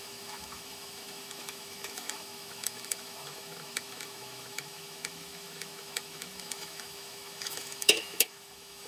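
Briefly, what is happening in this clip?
Hands handling a laptop RAM module on a wooden desk: scattered small clicks and taps at irregular intervals, a few sharper than the rest, over a faint steady hum.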